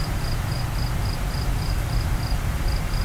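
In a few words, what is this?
cricket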